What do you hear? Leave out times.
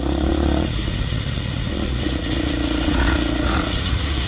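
Dirt bike's single-cylinder four-stroke engine running under way, its note rising and falling with the throttle, heard from a helmet-mounted camera with wind on the microphone.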